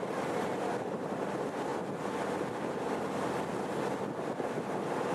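Steady rushing wind noise on the microphone aboard a moving boat, mixed with the wash of water.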